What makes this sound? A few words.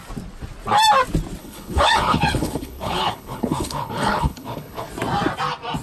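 goose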